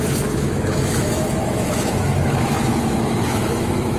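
Floodwater sloshing and splashing as someone wades through a flooded street, in washes every second or so, over a low rumble of motor traffic moving through the water.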